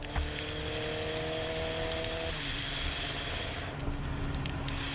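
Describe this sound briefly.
Sportbike engine running while riding along at speed, with steady wind rush.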